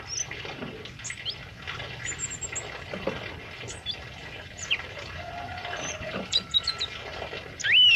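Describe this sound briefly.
Male scarlet-headed flowerpecker giving short, high, thin chirps and twitters scattered throughout.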